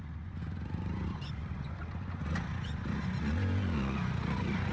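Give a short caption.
Swaraj 744 tractor's diesel engine running under load as it drags a tillage implement over stony ground.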